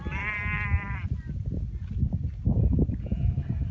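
Bleating from a grazing herd of cashmere goats and sheep: one long, wavering bleat just after the start and a fainter one near the end, over steady low background noise.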